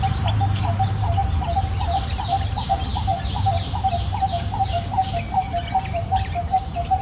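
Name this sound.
bird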